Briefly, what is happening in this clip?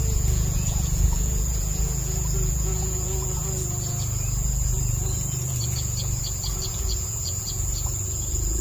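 Insects chirping in a steady high trill.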